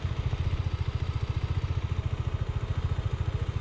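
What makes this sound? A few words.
motorcycle engine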